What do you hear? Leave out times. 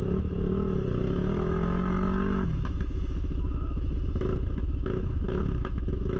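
ATV engine running.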